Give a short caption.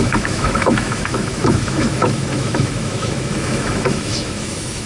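Small waves lapping against the hull of a Hobie Outback kayak.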